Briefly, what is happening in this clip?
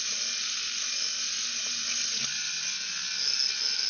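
Electric hand blender with a whisk attachment running steadily, beating eggs and milk in a tall plastic beaker.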